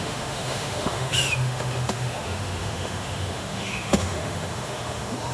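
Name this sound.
forest ambience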